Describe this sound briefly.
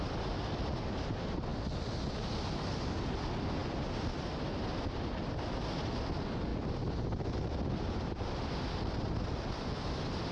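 Steady, loud rush of wind buffeting the microphone mixed with water rushing and spraying past the hulls of a Nacra 20 beach catamaran sailing fast in strong wind.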